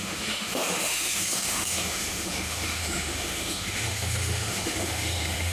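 Steady running water, with a brief louder rush about half a second in.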